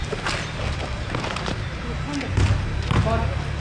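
Basketball bouncing on an outdoor hard court: several dull knocks at uneven intervals, the loudest two about two and a half and three seconds in.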